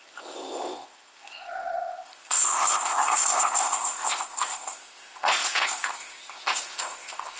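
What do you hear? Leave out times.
Kitten batting at a plastic circular track ball toy.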